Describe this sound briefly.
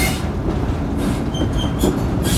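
A Class 08 diesel shunter running with its train.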